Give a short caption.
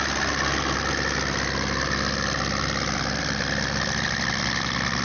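Two tractor engines, one after the other. First the engine of a homemade blue tractor runs steadily.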